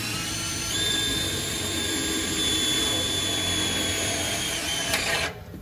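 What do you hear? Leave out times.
Snap-on cordless drill with a right-angle head drilling a 7/8-inch hole into a metal exhaust pipe.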